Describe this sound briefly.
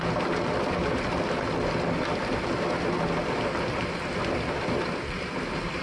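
Steady rain during a thunderstorm, with scattered drop ticks.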